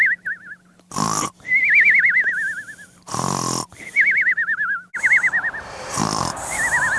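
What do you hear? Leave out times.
Emergency-vehicle siren in a slow wail.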